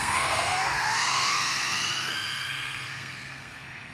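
Electric motor and drivetrain of a nitro-to-electric converted OFNA Hyper 7 RC buggy whining sharply up in pitch as it accelerates at full throttle. The whine levels off after about two seconds and fades steadily as the buggy speeds away.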